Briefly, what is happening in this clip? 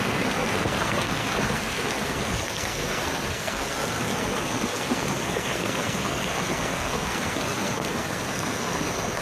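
Water running steadily through a stepped garden channel, spilling over a series of small concrete weirs.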